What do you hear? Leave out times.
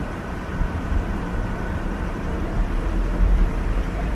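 City street traffic around a stopped e-scooter: engines rumbling at low pitch.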